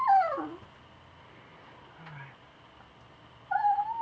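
Yorkshire terrier giving one short whine that slides down in pitch, straining to reach a butterfly it cannot get at.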